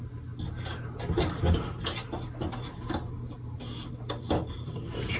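Cardboard jigsaw puzzle pieces being slid and tapped on a hard tabletop: scattered light clicks, the sharpest about four seconds in, over a low steady hum.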